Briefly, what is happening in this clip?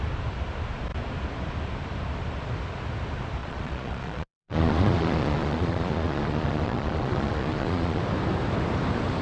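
Steady rush of a mountain river running over stones and small cascades.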